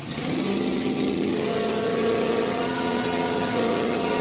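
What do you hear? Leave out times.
A Saito FG-60R3 three-cylinder four-stroke petrol radial model aircraft engine on its test run after repair, turning its propeller.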